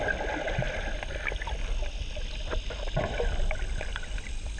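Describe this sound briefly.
Muffled underwater sound heard through a GoPro housing.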